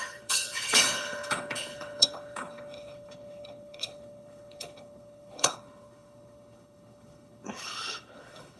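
Metal clinks and knocks of a wrench on a gas-cylinder regulator fitting as it is tightened and handled. One knock a second or so in leaves a steady ringing tone that lasts for several seconds, with a few more sharp clicks over it.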